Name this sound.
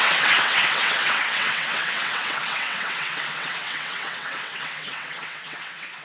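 applause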